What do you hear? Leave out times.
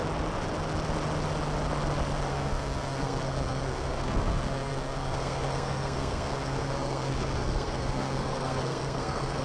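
Motorcycle engine running steadily at cruising speed, its note shifting slightly in pitch a few times, under a constant rush of wind and road noise.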